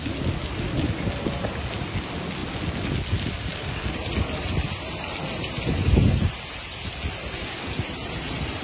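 Heavy rain mixed with small hailstones pelting paved ground: a dense, steady hiss of many tiny impacts. The sound changes abruptly near the end.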